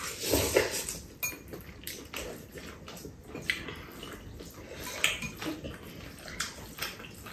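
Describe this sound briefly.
Two people eating noodles: quiet chewing and frequent small clicks of chopsticks and a fork against ceramic bowls.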